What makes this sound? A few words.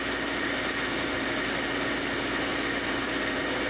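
quadcopter motor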